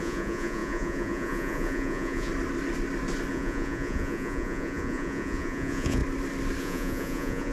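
Steady mechanical hum with a few constant tones over a low rumble, and a single sharp click about six seconds in.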